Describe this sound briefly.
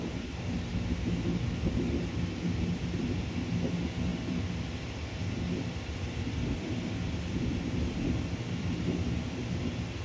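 A continuous low rumble of distant jet aircraft across an airfield, with a faint steady hum underneath, swelling and easing slightly without a break.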